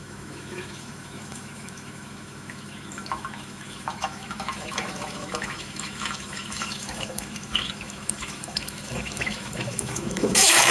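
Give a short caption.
Bean Animal aquarium overflow recovering from a power loss: water trickling and dripping in the PVC standpipes of the overflow box.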